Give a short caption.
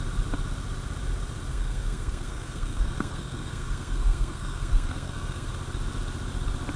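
Engine of a small tracked Kapsen 18 RC remote-controlled forest skidder running steadily as it drags a bundle of beech logs through undergrowth, with scattered knocks and crackles from the logs and brush.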